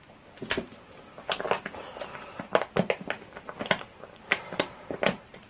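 MRE retort pouch crinkling in the hands as rice and beans are squeezed out of it, a string of faint, sharp crackles.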